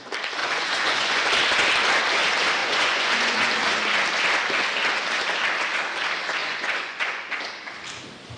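Audience applauding, starting just after the beginning and dying away near the end.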